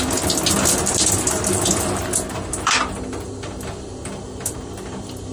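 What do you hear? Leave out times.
Cola poured from a plastic bottle into a bottle of Mentos candies, the liquid rushing and splashing as it spills over into a bathtub.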